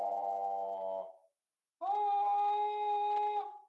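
A man singing two long held notes with no words: a low note that ends about a second in, then after a short pause a higher one held for nearly two seconds.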